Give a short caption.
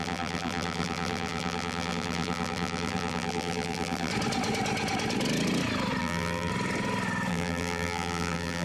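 Predator 212cc single-cylinder four-stroke engine (a Honda GX200 clone) running steadily a touch over idle just after a cold start, with its choke being taken off.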